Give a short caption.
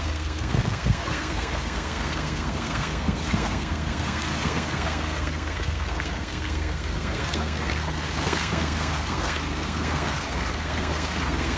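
Water rushing along the hull of a sailboat under motor, over the steady low drone of its engine.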